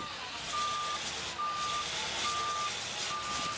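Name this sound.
haul truck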